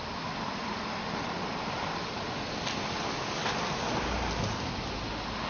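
Car engines running with a steady rush of road and engine noise, a low rumble swelling from about four seconds in to near the end, and a single click about two and a half seconds in.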